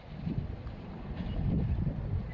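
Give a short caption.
Wind buffeting the microphone in a steady low rumble.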